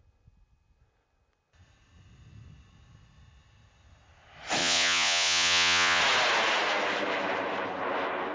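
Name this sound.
rocket motor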